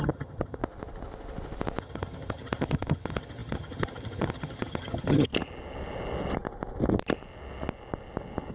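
Wind rumbling on the microphone on a small boat at sea, cut by many sharp irregular clicks and knocks, with two louder rushing surges about five and a half and seven seconds in.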